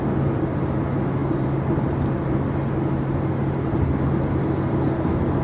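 Steady road and engine noise inside a moving car's cabin: a constant low drone under a wash of tyre noise.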